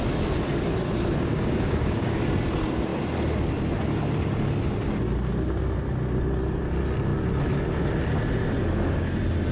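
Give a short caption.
Electric snowmobile riding over snow: a steady rushing noise of wind and the track on snow, with no engine sound.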